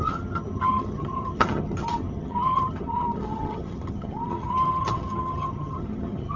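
A person whistling a slow, wandering tune in short held notes, with a few sharp clicks and a steady low hum underneath.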